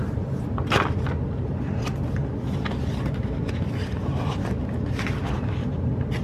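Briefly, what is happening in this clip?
Scattered light clicks, scrapes and rustles of sticker sheets and planner pages being handled, over a steady low hum.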